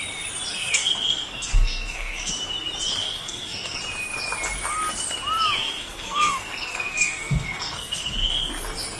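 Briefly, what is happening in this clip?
Wild birds chirping and calling over a steady hiss.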